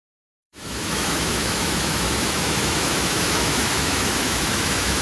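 A sharp click, then after a second of silence an artificial waterfall starts up steadily: water falling down rockwork and splashing into a pool, heard close.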